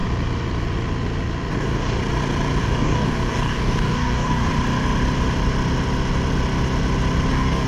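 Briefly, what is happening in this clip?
KTM 1290 Super Duke R's V-twin engine pulling under the rider.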